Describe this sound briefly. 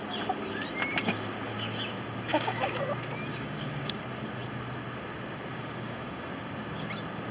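Backyard hens giving a few faint, short calls over a quiet background.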